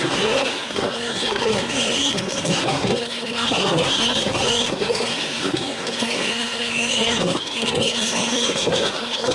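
Radio-controlled electric monster trucks racing on a dirt track: a high motor and gear whine that rises and falls with the throttle, broken by several sharp knocks as the trucks land from jumps and hit ramps.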